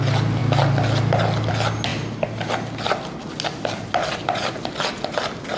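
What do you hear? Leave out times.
Chopsticks stirring a thick minced-shrimp and cornstarch batter in a plastic bowl.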